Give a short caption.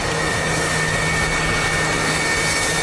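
Fighter jet engines idling.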